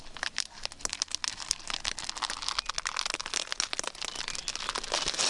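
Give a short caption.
Loose red gravel crunching and clattering under bare feet as a man scrambles down a gravel mound.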